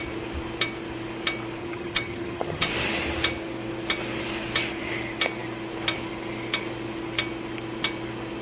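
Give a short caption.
Simplex 4903-9219 horn strobe flashing on 24 V DC with only the strobe powered.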